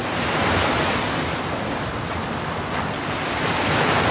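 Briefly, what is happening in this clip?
Ocean surf: waves breaking and washing in as foam over the shore.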